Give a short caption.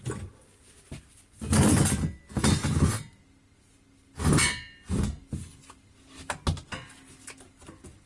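Metal parts and tools being handled on a workbench.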